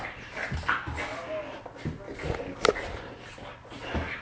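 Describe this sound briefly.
A Boerboel and a French bulldog play-fighting.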